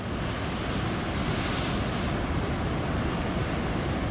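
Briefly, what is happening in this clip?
Waves breaking over rocks.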